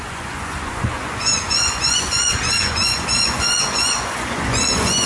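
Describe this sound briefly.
A bird calling.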